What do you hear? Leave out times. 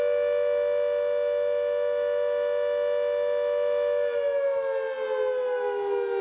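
Civil defense siren sounding a warning.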